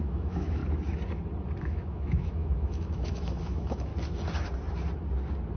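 Light rustling and scraping of things being handled, over a low steady hum, with one soft knock about two seconds in.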